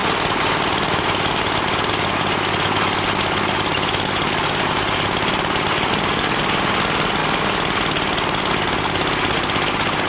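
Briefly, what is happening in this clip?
Small petrol engine of a walk-behind tiller (motor hoe) running steadily with a dense rattling clatter as its tines work the soil.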